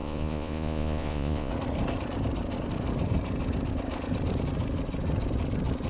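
Dirt bike engine idling steadily close to the microphone.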